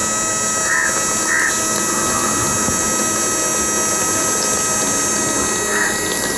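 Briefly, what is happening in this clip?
A thin stream of water from a small homemade battery-powered pump pours steadily into a plastic tub of water, with a faint steady whine behind it. Groups of short, high chirp-like calls come now and then.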